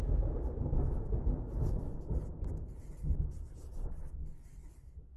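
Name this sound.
thunder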